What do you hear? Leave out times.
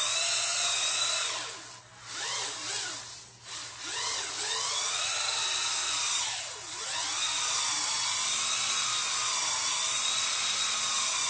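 Electric motor of a Duratrax Evader RC truck whining at high revs while doing donuts.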